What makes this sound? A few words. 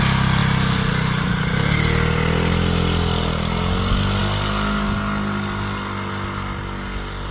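scooter engine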